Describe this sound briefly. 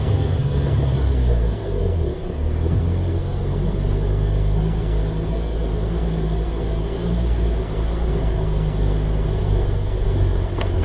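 Toyota Fortuner four-wheel drive's turbo-diesel engine running as it drives slowly over a rough forest dirt track, a steady low rumble of engine and tyres.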